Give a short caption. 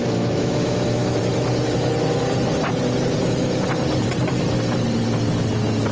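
BMW S1000RR's inline-four engine running at a steady cruising speed, its pitch nearly level, with a few short clicks over it.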